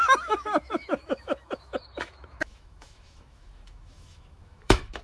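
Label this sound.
laughter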